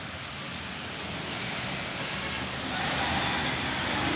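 Steady outdoor traffic noise, a rumble with an even hiss over it, growing louder near the end as if a vehicle is drawing closer.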